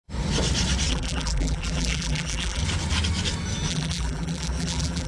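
Diesel engine running steadily: a continuous low hum with a harsh, rasping clatter on top. The sound drops out completely for a moment just after the start.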